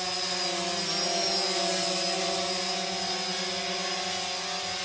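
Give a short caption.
DJI Phantom quadcopter drone hovering.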